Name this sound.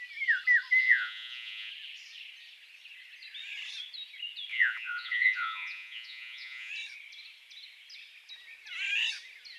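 golden oriole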